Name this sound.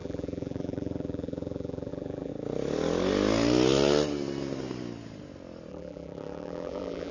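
motorcycle engine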